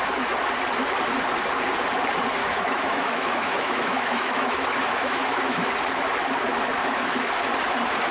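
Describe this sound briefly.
Stream water flowing steadily over rocks.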